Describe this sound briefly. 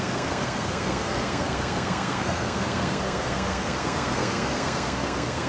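Steady city ambience: an even, unbroken rush of distant noise with a faint low hum under it.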